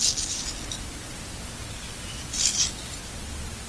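Fine salt sprinkled onto creamed butter in a glass bowl: two brief, faint grainy patters, one at the start and one about two and a half seconds in.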